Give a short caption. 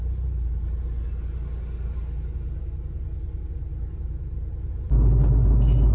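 Low, steady road rumble of a car's engine and tyres heard from inside the moving car's cabin.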